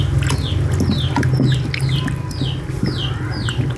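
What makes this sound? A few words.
turtles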